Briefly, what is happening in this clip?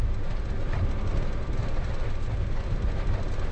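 Locomotive running light, heard from inside its cab: a steady, loud low rumble of the drive and wheels on the rails, with a faint steady high tone above it.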